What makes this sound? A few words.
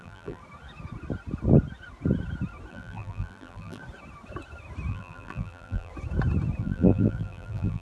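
wind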